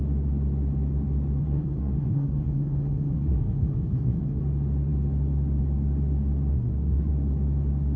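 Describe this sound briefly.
Steady in-flight cabin drone of a Bombardier Dash 8-300 (Q300) twin turboprop's engines and propellers.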